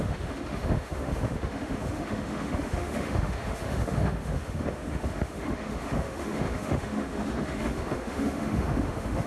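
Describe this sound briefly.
Narrow-gauge steam locomotive Isle of Man Railway No. 12 Hutchinson heard from its footplate while running: a loud, steady rush of running noise.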